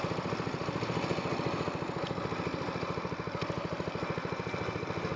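Small air-cooled gasoline outboard motor on a jon boat running steadily, its fast even firing pulse unbroken.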